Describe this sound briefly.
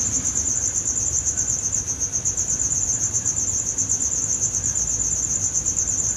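A cricket trilling steadily at a high pitch, in rapid even pulses.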